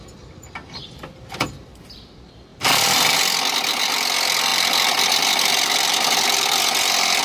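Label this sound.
impact wrench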